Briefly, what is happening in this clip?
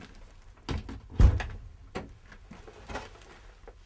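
Handling noises at a door in a small room: the handle and latch clicking.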